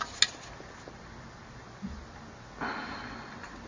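A few faint, light clicks and taps of small metal tools being handled on a wooden bench in the first half second. Then it goes quiet, with a soft, brief hiss near the end.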